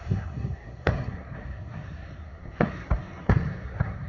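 Aerial firework shells bursting overhead: about half a dozen sharp bangs, the loudest about a second in and about three and a half seconds in, over a steady low rumble.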